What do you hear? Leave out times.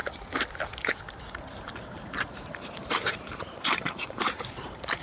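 A pony biting into and chewing a piece of apple.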